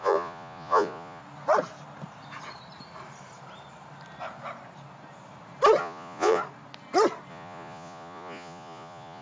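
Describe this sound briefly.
White German Shepherd giving sharp, short play barks while chasing a ball.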